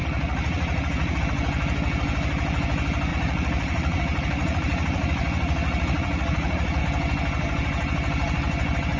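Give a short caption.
Engine of a small DH150 water well drilling rig running steadily.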